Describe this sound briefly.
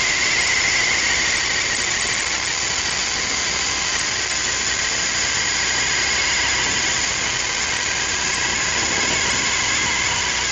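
Bobcat skid-steer's engine running steadily.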